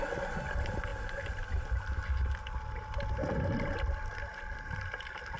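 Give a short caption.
Underwater sound picked up by a camera in its housing.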